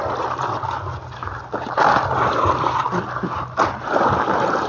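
Water sloshing and splashing in a plastic basin as live land crabs are swished about and washed by hand, with two sharp clacks, about two seconds in and again near four seconds.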